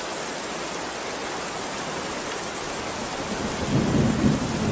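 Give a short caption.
Heavy rain falling steadily, with two long rumbles of thunder.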